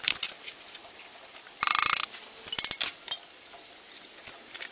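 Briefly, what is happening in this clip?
Metal hand tools clinking, tapping and scraping on a mud-caked single-cylinder diesel engine as it is taken apart: irregular small metallic clicks with a few short scraping sounds.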